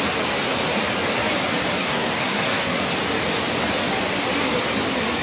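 Waterfall and stream rushing over rocks: a steady, even rush of water.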